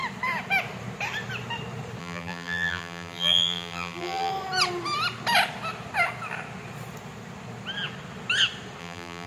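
Young parakeet calling in a series of short chirps, each rising and falling in pitch, repeated at irregular intervals and stopping about a second before the end.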